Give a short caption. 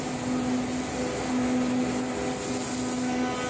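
Heian SR-331P CNC router's spindles cutting solid-wood stool-seat blanks: a steady machine whine over a loud hiss of cutting and dust extraction.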